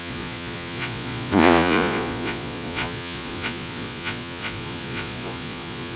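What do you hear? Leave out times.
Steady high-pitched insect whine from the surrounding vegetation.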